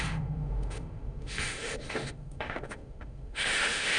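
Hands scraping and gathering garlic cloves and herbs off a plastic chopping board into a steel bowl: a few short scraping, rustling sounds, the longest near the end.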